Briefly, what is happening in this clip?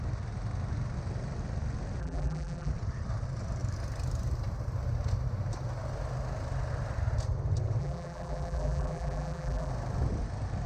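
Vehicle noise: a steady low rumble with a faint spread hiss above it and a few small passing sounds.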